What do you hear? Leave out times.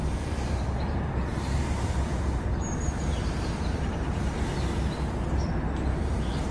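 Steady room hiss and low hum with small birds chirping faintly outside.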